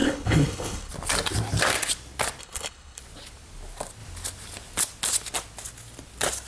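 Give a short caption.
Tarot cards being shuffled and handled.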